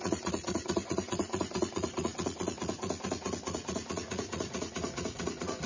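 Märklin 4122/11 vertical live-steam toy engine running steadily, with a fast, even beat.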